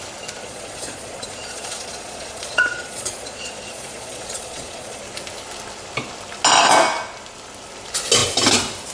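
Broccoli florets tipped from a ceramic dish into a stainless steel steamer basket, with small knocks over a steady faint hiss, then loud clanks of dish and metal: one about two thirds of the way in and another about a second and a half later, as the glass lid goes onto the steamer pot.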